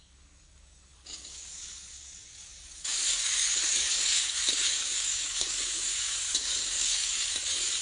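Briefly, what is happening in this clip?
Oil sizzling in an iron kadai as freshwater mussel meat is stir-fried, with a metal spatula scraping and clinking against the pan.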